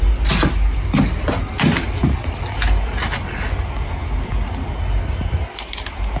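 Handling noise as a phone camera and its light are moved and repositioned: a run of sharp clicks and knocks, with a quick clatter near the end, over a steady low hum.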